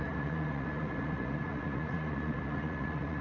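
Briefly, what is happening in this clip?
Cabin noise of an Airbus A320 with IAE V2500 turbofans, heard over the wing while climbing out: a steady drone of engine and rushing air with a thin, steady high whine above it.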